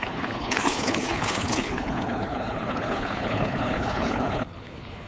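Tractor engine running steadily, with the plastic silage tarp rustling as it is pulled over the corn. The sound drops away suddenly about four seconds in, and a single sharp click follows about a second later.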